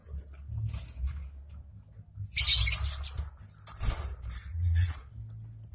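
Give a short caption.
Lovebirds chirping in high-pitched bursts.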